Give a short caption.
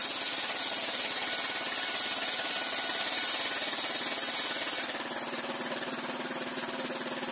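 Engine-driven sawmill circular saw ripping long planks while its engine runs. A harsh high hiss comes with each cut.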